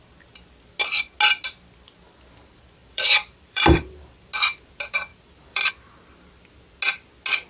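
Chopsticks scraping and clinking against a nonstick frying pan and a ceramic plate as noodles are pushed out of the pan, about a dozen short strokes, with one duller knock about three and a half seconds in.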